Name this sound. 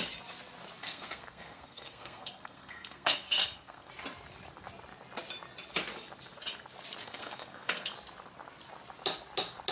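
utensils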